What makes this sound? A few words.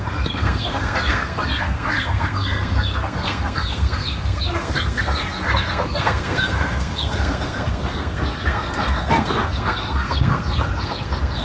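chicken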